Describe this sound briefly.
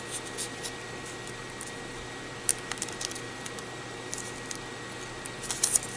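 Folded paper strips rustling and crinkling faintly as fingers fold and crease them.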